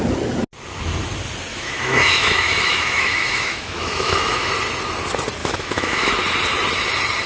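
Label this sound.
dog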